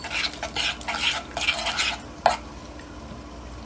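A spoon stirring thin flour-and-water batter in a glass bowl, with irregular scraping and clinking strokes against the bowl. The stirring stops about two and a half seconds in with one sharper knock.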